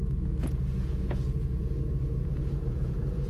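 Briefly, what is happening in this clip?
A steady low rumbling drone, with a few faint clicks and knocks as bags are handled.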